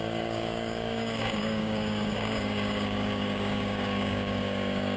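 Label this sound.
motorbike engine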